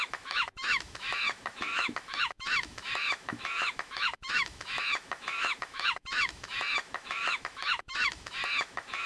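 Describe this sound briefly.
A short recording of rapid, repeated animal calls looped over and over.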